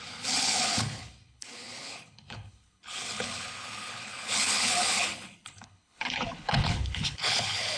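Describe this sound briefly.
Sharp clicks and knocks of handling as spade connectors are pushed onto a speaker's terminals and the speaker is set into the box.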